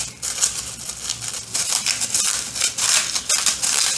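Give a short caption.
Irregular rustling and crinkling, a dense run of quick scratchy strokes.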